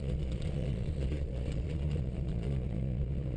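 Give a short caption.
VW Passat 2.0-litre four-cylinder engine heard from inside the cabin, running hard at race speed with rough rumble from the loose dirt surface.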